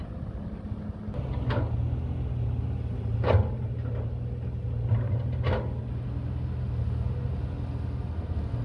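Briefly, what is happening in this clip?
Heavy diesel engine of a Caterpillar 320GC hydraulic excavator running steadily at work.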